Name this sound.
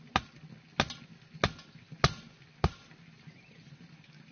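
digging tool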